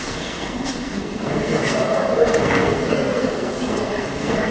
Fête des Morts
Cimetière du Père Lachaise - Paris
Chambre funéraire du colombarium en sous-sol
Paris, France